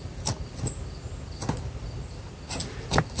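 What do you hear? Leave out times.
A small dog's front paws scratching and digging in loose soil.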